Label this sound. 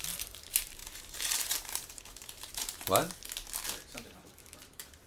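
card pack wrapper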